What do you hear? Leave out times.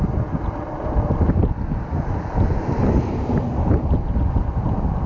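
Wind buffeting the action camera's microphone while riding an electric bike, a loud, rough, low rumble throughout.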